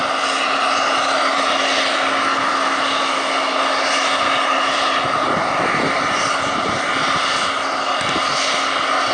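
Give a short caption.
Case IH Axial Flow 9230 combine harvester running under load, cutting and threshing wheat while unloading grain through its auger, with a Massey Ferguson 6499 tractor and grain trailer running alongside.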